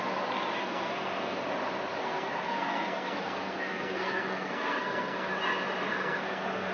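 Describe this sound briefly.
Steady chatter of a large crowd in a big hall.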